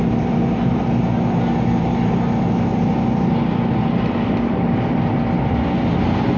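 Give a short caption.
MTR Kwun Tong line M-Train electric multiple unit running on the track with a steady rumble.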